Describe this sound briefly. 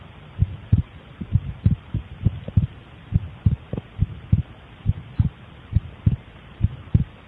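A woman's heart beating at rest, a regular run of low double thumps (lub-dub), picked up by a phone's microphone.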